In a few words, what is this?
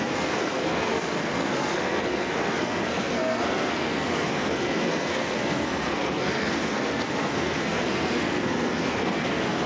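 freight train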